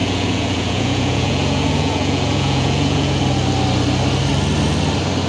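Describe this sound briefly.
Tractor diesel engines running steadily while ploughing a flooded rice paddy.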